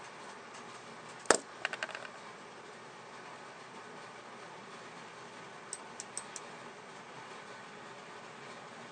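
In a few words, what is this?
click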